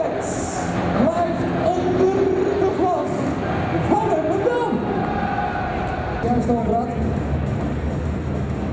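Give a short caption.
Turbocharged engine of a red International pulling tractor running flat out through a pull.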